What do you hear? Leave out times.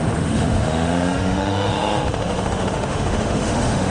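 Several small two-stroke Jawa 50 Pionýr-class race motorcycles riding past. Their engines rev up and down.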